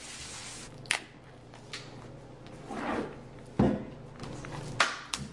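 A cardboard MacBook Pro retail box being handled on a wooden tabletop: a sliding rub early on, a few sharp taps, and a heavier knock about three and a half seconds in.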